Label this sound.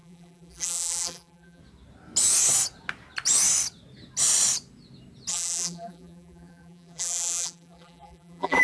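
owl chick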